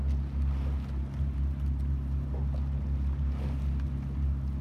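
Outboard motor of a coaching launch running steadily, a constant low hum, with water noise and wind on the microphone.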